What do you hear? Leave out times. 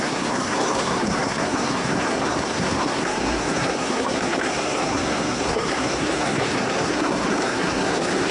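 Stream water running steadily, a continuous rushing flow with faint scattered ticks and splashes.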